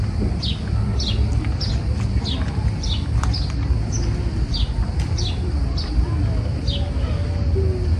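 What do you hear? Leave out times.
A small bird chirping repeatedly.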